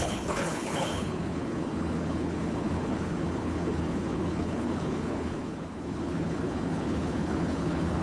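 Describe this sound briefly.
Nankai 2230-series train's air-operated doors closing.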